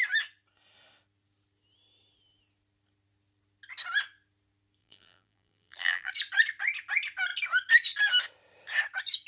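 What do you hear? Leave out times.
Cockatiel chirping and squawking.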